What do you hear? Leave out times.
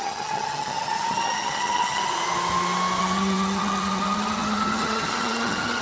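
Electric ducted fan of a FlyFly Mirage model jet on a motor test run, spooling up under slowly advanced throttle.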